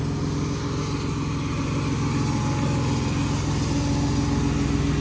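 Engine-driven pump running steadily, pumping floodwater out of a flooded building. It stops abruptly near the end.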